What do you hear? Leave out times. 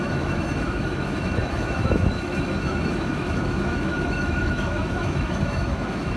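A railroad turntable turning slowly under a small diesel locomotive and a passenger car: a steady low mechanical rumble with faint high whining tones.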